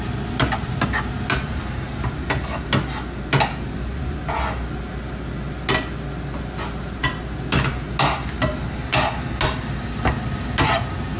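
Slotted plastic spatula tapping and scraping against a non-stick frying pan as egg and shredded vegetables are stir-fried: irregular sharp clicks that come louder and more often in the second half, over a low steady frying hiss.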